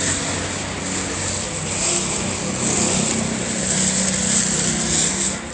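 Steady outdoor background: an even high hiss over a low, steady hum.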